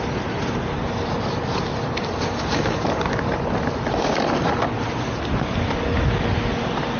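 Steady hum of vehicles with wind on the microphone, broken by a few short knocks and clicks around the middle.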